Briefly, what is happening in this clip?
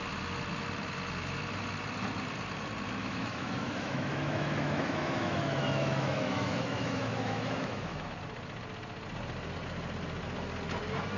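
Diesel engines of a Cat telehandler and a John Deere tractor running hard while manure is loaded into a spreader.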